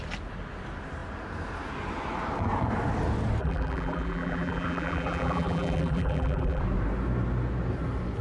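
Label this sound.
train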